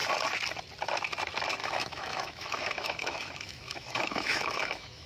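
Broken brick pieces knocking and scraping in the plastic bed of a toy dump truck as it is loaded and shifted over gritty ground by hand: a run of irregular clicks, scrapes and crunches, the sharpest a little after four and a half seconds in, then it goes quiet.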